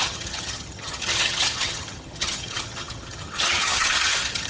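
Clear plastic packaging sleeve around a fishing rod crinkling and rustling as it is handled and pulled off, in several bursts, the loudest about four seconds in.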